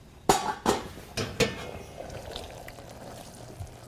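Metal pots and utensils clinking and knocking as a small saucepan is handled at the stove: a few sharp knocks in the first two seconds, then a faint steady noise.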